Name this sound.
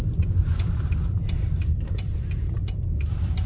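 car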